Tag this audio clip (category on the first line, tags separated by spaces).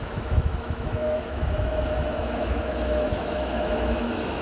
Soundscapes > Urban
city passing tram